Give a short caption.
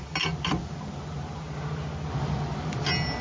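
Metal clinks of a wrench on the rear wheel-hub nut.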